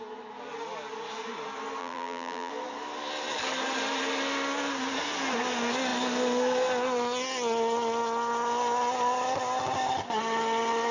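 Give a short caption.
Rally car engine at high revs through a corner: the note climbs, breaks up briefly with the gear changes and holds.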